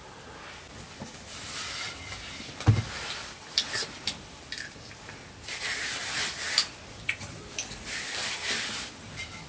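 Hands rubbing and pressing a rope of dough on a floured cloth, in several soft swishing strokes with small clicks between them. There is one dull thump about two and a half seconds in.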